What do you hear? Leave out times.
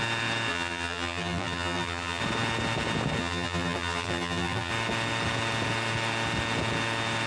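Powerful electric blower fan blasting air like a giant hair dryer for the elevator's drying service.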